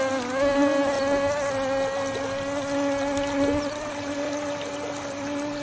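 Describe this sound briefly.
Flying insect buzzing close to the microphone in one steady, slightly wavering drone that slowly fades.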